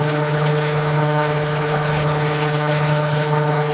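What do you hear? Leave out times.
Steady electrical hum with a stack of even overtones over a faint hiss: the noise floor of the recording, which the uploader puts down to a new microphone under test.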